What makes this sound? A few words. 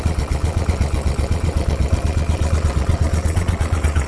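motorcycle engine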